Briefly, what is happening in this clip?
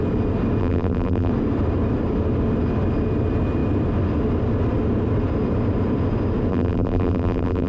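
Steady drone of a ship's engine-room machinery running, with a thin constant whine above it.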